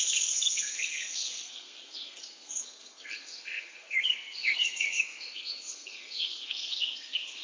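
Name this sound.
bird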